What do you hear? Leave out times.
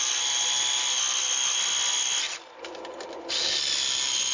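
Corded jigsaw with a fine-toothed blade, run slowly to keep the plastic from melting, cutting a notch in a white plastic board. It gives three runs of motor whine whose pitch wavers, each stopping abruptly.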